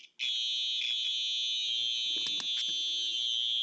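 Fire alarm sounder under test: a couple of short chirps, then from about half a second in a loud, piercing, high-pitched alarm tone that sounds continuously without a break.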